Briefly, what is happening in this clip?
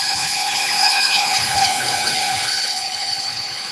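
Small electric model jet (a 1/29-scale F-16C) flying overhead: a steady motor whine with a rush of air that swells as it passes.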